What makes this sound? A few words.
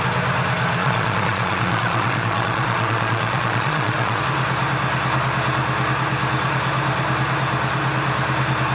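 motorcycle engine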